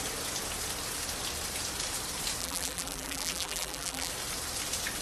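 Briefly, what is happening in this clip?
Heavy rain falling steadily: a dense, even hiss of drops with fine patter, unchanging throughout.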